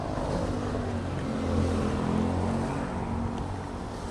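Street traffic: motorcycle engines and road noise, with a low engine hum that swells in the middle as motorcycles pass.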